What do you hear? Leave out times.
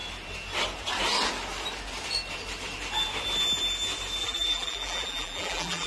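Freight train wagons rolling past on steel rails.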